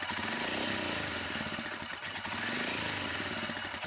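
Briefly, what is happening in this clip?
Exhaust note of a BS6 Royal Enfield Himalayan's 411 cc single-cylinder engine at the silencer, running with a steady beat and revved up and back down a couple of times.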